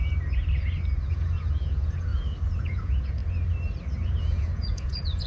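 Small birds chirping and twittering, many short calls overlapping, over a constant low rumble.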